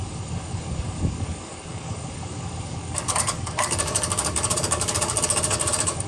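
Pickup truck engine idling with a steady low rumble. About three seconds in, a fast, even metallic ratcheting clatter from the boat trailer's winch runs for about three seconds and stops.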